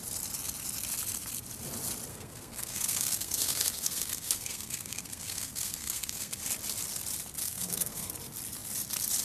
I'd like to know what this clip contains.
Soundscapes > Urban
leaves crunching
Recorded with Tascam DR-07X